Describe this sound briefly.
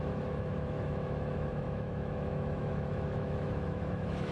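Large engine of tree-service equipment running steadily at constant speed.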